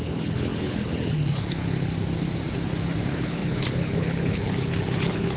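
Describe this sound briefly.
Steady low motor hum, with a few faint ticks over it.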